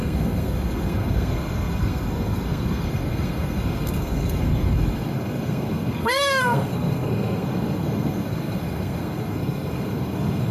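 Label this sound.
cat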